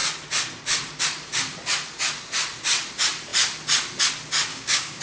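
Paper towel rubbed back and forth over a granite countertop, about three quick wiping strokes a second.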